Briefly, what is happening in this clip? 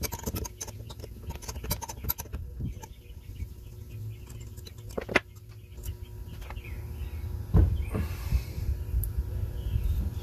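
Metal parts of a Mercury 110 9.8 hp outboard's lower unit being handled and worked loose at the water pump housing: scattered clicks and light clatter.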